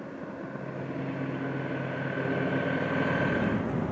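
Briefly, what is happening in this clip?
Car driving along.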